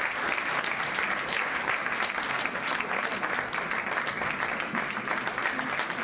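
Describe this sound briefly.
Theatre audience applauding, a dense steady clatter of many hands clapping at once.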